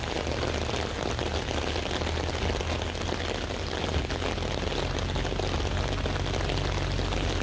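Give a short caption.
Steady rain falling and pattering on surfaces, with a low steady hum underneath.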